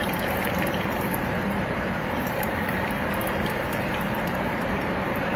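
Mashed beetroot squeezed by hand through a cloth, its juice trickling into a steel bowl, under a steady background noise.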